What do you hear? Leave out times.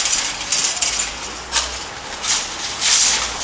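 A row of nested wire shopping carts rattling as it is pushed along.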